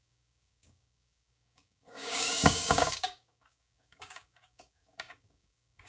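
Cordless drill-driver runs for about a second, driving a mounting screw, its whine rising as it spins up. A few light clicks and knocks of handling follow.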